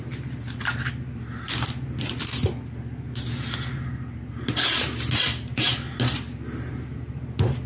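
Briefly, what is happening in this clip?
Dry papery onion skin being peeled off by hand, crackling and tearing in short irregular bursts, with an occasional light knock of the onion against a plastic cutting board.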